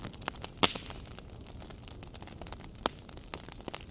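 Wood campfire crackling, with sharp pops scattered over a soft steady hiss; the loudest pop comes about a second in.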